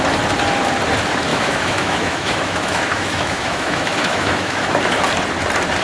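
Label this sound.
rain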